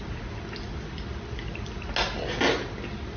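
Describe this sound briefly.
Fork clinking and scraping on a plate of food, with quiet chewing.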